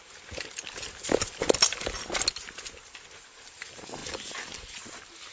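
Police K-9 dog breathing and moving close to the body camera, loudest in a short cluster of sounds about one to two seconds in.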